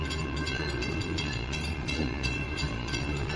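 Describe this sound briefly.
Freight cars of a train rolling steadily through a grade crossing, a continuous low rumble of wheels on rail, with the crossing's warning bell ringing in fast, even strokes over it.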